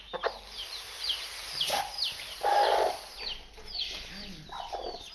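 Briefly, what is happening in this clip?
Newly hatched chicks peeping in a dense, continuous chorus of short high chirps, with their black Aseel hen clucking low now and then.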